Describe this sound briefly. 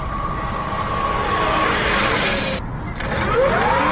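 Whine of an electric motorcycle's 3000-watt mid-drive motor and integrated four-speed gearbox as it rides back and forth.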